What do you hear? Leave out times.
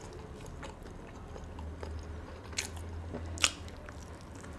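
Close-up eating sounds of fried chicken: biting and chewing, with scattered short, sharp crunches.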